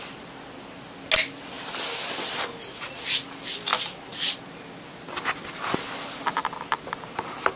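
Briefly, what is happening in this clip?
Small plastic parts and metal screwdrivers being handled and set down: scattered clicks, clinks and rattles.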